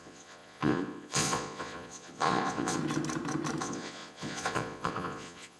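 Steel masonry drill bits clattering and scraping against each other and the PVC pipe holders as they are lifted out and dropped back in: several sharp clacks, the loudest about two seconds in, with rattling between them.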